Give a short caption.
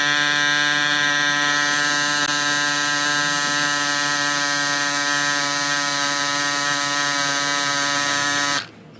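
RockBros A8 cordless electric mini pump running with a steady buzz while inflating a fat e-bike tyre.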